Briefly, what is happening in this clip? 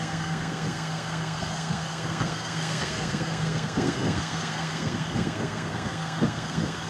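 Diesel engine of harvest machinery running at a steady pitch, with gusts of wind buffeting the microphone now and then.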